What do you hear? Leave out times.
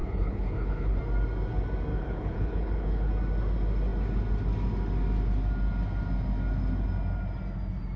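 EMD SD40-2 diesel-electric locomotives rolling slowly past at close range while shoving a train back into the yard.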